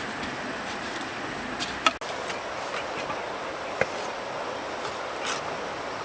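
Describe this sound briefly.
Scattered, irregular knocks and light scrapes of manual building work over a steady background hiss.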